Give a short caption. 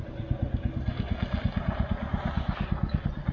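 A motorcycle riding up and pulling in close.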